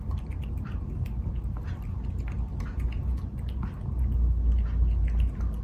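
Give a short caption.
Elderly cat chewing dry food (kibble) from a stainless steel bowl.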